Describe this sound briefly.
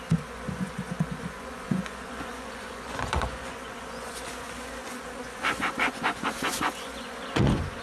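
Honeybees buzzing steadily over an open hive, with wooden knocks and scrapes as the hive frames are worked loose with a hive tool.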